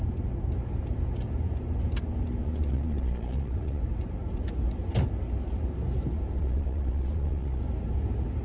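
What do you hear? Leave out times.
Car driving slowly, heard from inside the cabin: a steady low rumble of engine and tyres, with a few faint clicks and knocks.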